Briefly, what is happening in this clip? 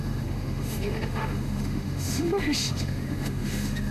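Tractor engine running steadily under load while pulling a forage harvester chopping corn for silage.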